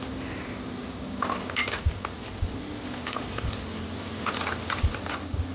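Metal utensils clinking and knocking against cookware in scattered clusters of sharp clinks, with a steady low hum underneath.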